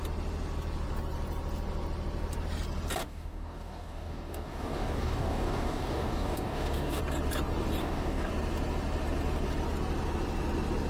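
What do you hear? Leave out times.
Small turbocharged 660cc kei-van engine idling with a steady low hum, while dashboard switches click as they are pressed and turned.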